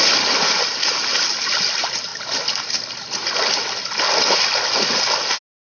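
Water splashing and sloshing as people wade through a shallow pond. The sound cuts off suddenly near the end.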